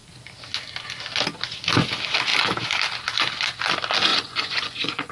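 Small clear plastic bag crinkling and crackling as it is pulled open by hand, with a sharp snap about two seconds in.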